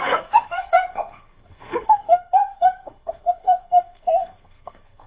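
Hearty laughter. A burst of several people laughing at once opens it, then about two seconds in one person laughs in a run of about ten short, even bursts.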